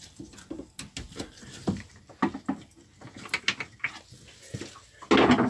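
Screwdriver and gloved hands working the screws at the base of a Jabsco manual marine toilet pump: irregular small clicks, taps and scrapes as the screws holding the pump down are loosened to change its base gasket, with a louder clatter about five seconds in.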